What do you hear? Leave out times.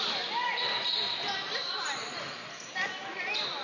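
Basketball game in a gymnasium: the ball bouncing on the hardwood floor amid indistinct voices of players and spectators, echoing around the large hall.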